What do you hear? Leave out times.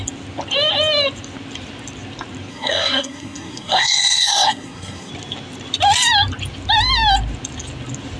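Newborn kittens mewing.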